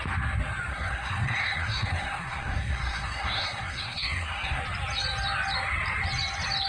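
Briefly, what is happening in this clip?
Several birds calling and chirping in short, repeated calls throughout, over a low rumble.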